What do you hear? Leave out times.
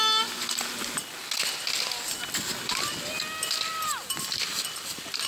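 Slalom gate poles clacking sharply as a ski racer knocks them on the way through the course.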